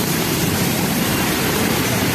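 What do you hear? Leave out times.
Heavy monsoon rain pouring steadily, with traffic driving on the flooded road.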